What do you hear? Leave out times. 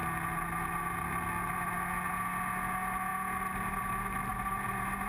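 IAME Leopard 125cc two-stroke kart engine running hard, a steady high-revving drone whose pitch climbs slowly and evenly.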